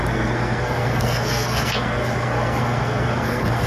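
Pencil drawing on construction paper: a few faint scratching strokes as small door outlines are marked, over a steady low hum.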